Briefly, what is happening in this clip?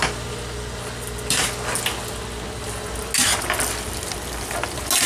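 Linguine and littleneck clams sizzling in a hot skillet while being tossed with metal tongs. The tongs click and scrape against the pan again and again over the steady sizzle.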